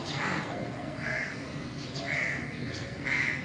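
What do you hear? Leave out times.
Birds calling outdoors.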